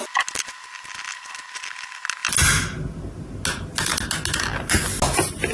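Scattered small clicks and taps of pens, paper and a long utility lighter being handled on a tabletop, with a sharper click about two seconds in and a quick run of clicks near the end.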